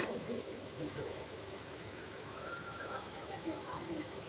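Chicken nuggets frying in a pan of hot oil with a faint steady sizzle, under a steady high-pitched cricket-like trill of about a dozen pulses a second. A short click comes right at the start.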